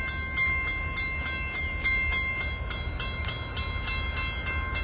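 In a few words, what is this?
locomotive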